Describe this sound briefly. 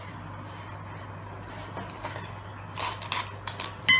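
Plastic cling film crinkling and crackling as it is handled and stretched over a glass mixing bowl.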